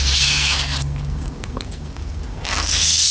Sound effects > Objects / House appliances
Paper Shuffle and Slide noises
Wiping and sliding pieces of paper around on different surfaces and with various speeds. Recorded for infographics with text sliding in and out in grungy style.
up, magazine, paper, rough, newspaper, rip